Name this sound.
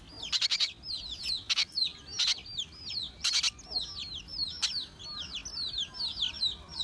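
bird chicks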